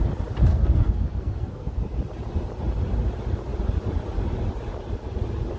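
Road and engine noise inside a moving van's cabin: a low, uneven rumble, with wind buffeting the microphone.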